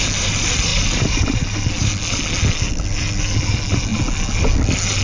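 Steady wind rumbling and hissing on the microphone on a boat at sea, over a low, even hum of the boat's outboard engine idling.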